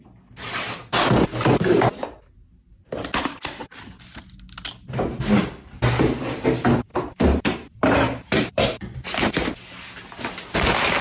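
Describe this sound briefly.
Cardboard packaging of a new computer display being opened and handled: a series of knocks, thunks and short scraping and rustling sounds with brief pauses between them.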